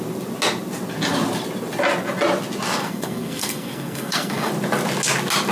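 Scattered light clicks and knocks of household objects being handled, about seven sharp taps spread over several seconds, the clatter of looking for a knife to open the airtight treat package.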